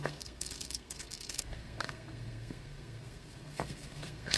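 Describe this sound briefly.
Felting needle in a pen-style holder stabbing into wool felt in quick runs of fine, crisp pokes. The runs come in two spells, with a few single sharper clicks between them as the tool and the felt piece are handled.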